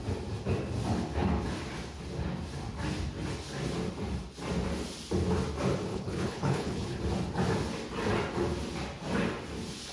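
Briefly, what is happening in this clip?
Paint roller on an extension pole rolling wet paint up and down a wall in repeated strokes, a rough hissing rub.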